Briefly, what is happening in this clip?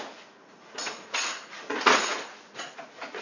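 Cardboard shipping box being opened by hand: packing tape peeled and torn, flaps pulled open, cardboard scraping and rustling in irregular rips.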